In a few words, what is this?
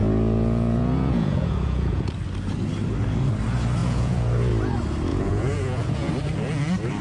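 dirt bike engine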